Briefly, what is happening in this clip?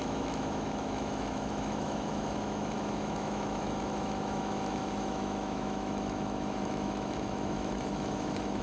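Steady engine drone and road noise heard from inside a moving road vehicle travelling at an even speed; the engine hum holds one pitch throughout.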